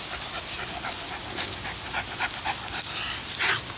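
A dog breathing in short, faint puffs close by, with a louder puff near the end.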